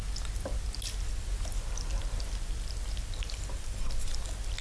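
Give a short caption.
Close-up chewing and crunching of rice vermicelli with raw lettuce and bean sprouts, with wet mouth clicks.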